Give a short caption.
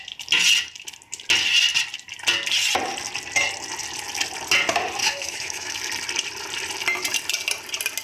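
Metal ladle stirring hot tomato sauce in a stainless steel pot.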